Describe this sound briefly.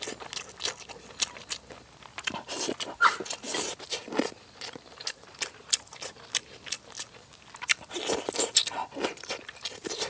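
Eating sounds: wooden chopsticks clicking and scraping against a ceramic rice bowl as rice is shovelled into the mouth and chewed. There are many sharp little clicks.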